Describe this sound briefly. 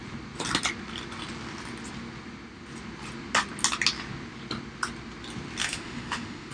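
Blue stencil vinyl being weeded by hand.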